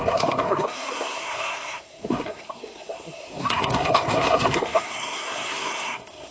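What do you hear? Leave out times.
Scuba diver breathing underwater through a regulator.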